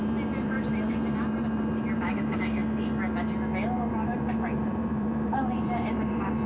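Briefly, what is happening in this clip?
Steady drone of an airliner cabin in flight, with an even rushing roar and a constant low hum. Faint snatches of other people's voices come through over it.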